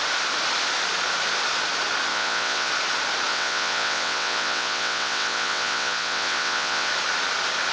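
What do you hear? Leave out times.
Zenair 701 light aircraft in cruise flight, heard from inside the cabin: its engine and propeller make a steady, loud drone mixed with the rush of airflow, with a constant high whine running through it.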